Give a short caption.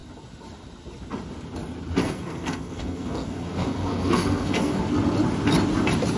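Chicago North Shore Line electric interurban train.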